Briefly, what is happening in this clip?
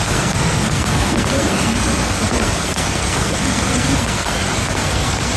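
Steady rain falling on hard surfaces: an even hiss with scattered sharp drop ticks.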